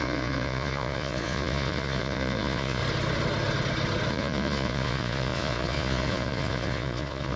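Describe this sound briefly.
Custom-built haul truck's engine running at low, varying speed on a descent.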